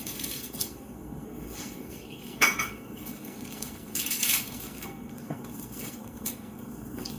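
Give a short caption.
A utensil clinking and scraping against a metal stockpot as spaghetti is pushed down and stirred into boiling water: a few separate clinks and one longer scrape over a steady low background.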